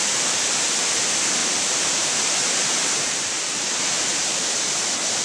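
Amicalola Falls cascading down steep rock ledges: a loud, steady rush of falling water.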